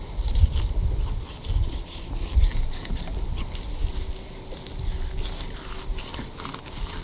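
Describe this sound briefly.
Skinning knife sawing back and forth between the skin and flesh of a mutton snapper fillet on a wooden board.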